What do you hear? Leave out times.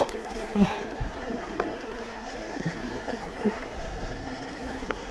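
River water flowing in a steady rush, with a few faint small splashes.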